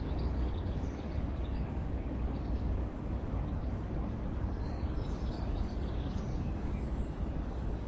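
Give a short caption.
City park ambience: a steady low rumble with short bird chirps breaking in again and again.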